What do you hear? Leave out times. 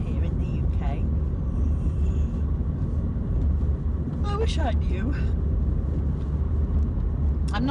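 Steady low rumble of a car's engine and road noise heard from inside the cabin while driving, with a woman's voice talking at times over it.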